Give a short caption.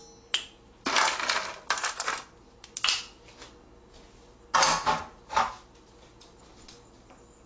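Water poured in several splashing pours from a plastic bottle into a stainless steel bowl of seaweed noodles, with ice cubes dropping in and knocking against the steel between the pours.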